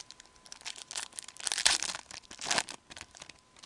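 Foil wrapper of a Fleer hockey card pack being torn open and crinkled in the hands: a run of crackles, loudest about two seconds in, with another sharp rip just before three seconds, then dying away.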